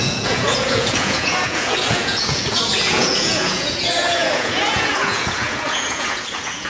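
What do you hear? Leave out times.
Basketballs bouncing on a gym floor among indistinct voices of players and onlookers, echoing in a large gym.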